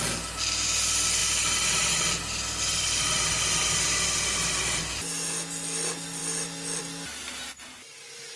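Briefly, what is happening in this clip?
Wood lathe running with a steady motor hum while a hand-held turning tool scrapes and cuts the spinning wood of a goblet.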